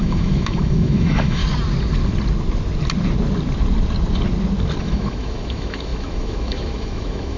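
Wind buffeting the open-air camera microphone as a steady low rumble, with a few sharp clicks from handling the rod and baitcasting reel about a half, one and two and a half seconds in.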